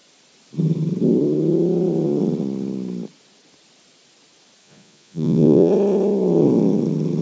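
Domestic cat giving two long, low complaining yowls, each rising and then falling in pitch: a grumbling protest at being touched.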